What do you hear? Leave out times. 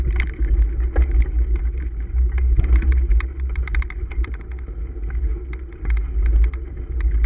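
Heavy wind and ride rumble on a handlebar-mounted camera as a cyclocross bike rides over a bumpy, leaf-covered dirt trail. Frequent short clicks and knocks from the bike rattling over the rough ground.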